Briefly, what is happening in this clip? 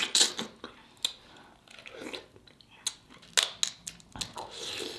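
Close-up mouth sounds of eating a sauce-soaked king crab knuckle: wet slurping, sucking and chewing, broken by sharp clicks and smacks.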